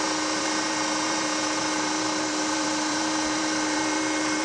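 Shigiya GU-30B-100A universal cylindrical grinder running an automatic internal (ID) grinding cycle, its high-speed ID grinding spindle making a steady whine as the infeed works the bore down to size.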